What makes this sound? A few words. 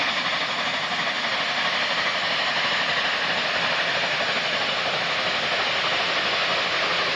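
steam locomotive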